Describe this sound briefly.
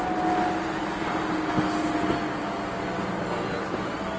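Inside a city bus with a Voith automatic transmission on the move: steady engine and road noise.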